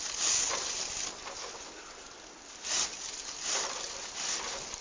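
Dry straw thatch crunching and rustling as it is worked by hand at the eaves, in about four separate strokes, the strongest about half a second in.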